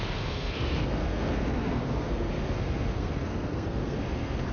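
Loud, steady rushing roar of tornado wind, with a brighter hiss in the first second; it eases a little near the end.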